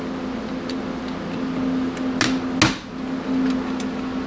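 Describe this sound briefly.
A few sharp knocks of a hammer and tools on the aluminium engine crankcase and workbench while the case screws are being seated.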